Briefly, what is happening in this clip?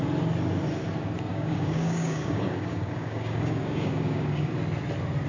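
A steady low engine drone with an even pitch.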